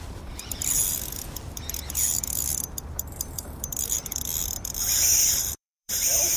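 Spinning reel being cranked in spells, its gears whirring and clicking, with a short dropout to dead silence about two-thirds of the way through.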